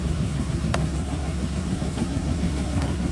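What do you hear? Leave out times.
Engine running steadily at idle.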